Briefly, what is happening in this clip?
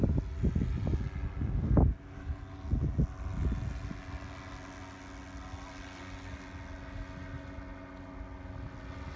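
Paramotor engine and propeller running at full power on takeoff.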